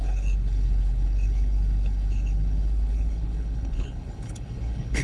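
Low, steady car engine and road rumble heard from inside the cabin as the car moves off, easing a little about four seconds in.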